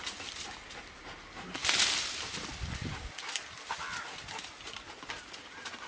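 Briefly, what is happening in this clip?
Rottweiler panting hard from the exertion of a rope-tugging workout.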